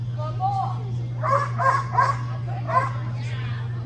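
A dog barking while it runs, with four short, sharp barks between about one and a half and three seconds in, over a steady low hum.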